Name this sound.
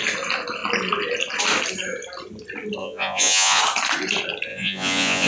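curry cooking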